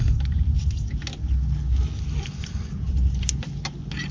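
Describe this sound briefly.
Scattered metal clicks and clinks of hand tools and bolts as the front brake caliper's 8 mm Allen bolts are worked out and handled.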